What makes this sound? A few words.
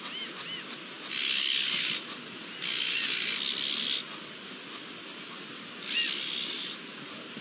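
bird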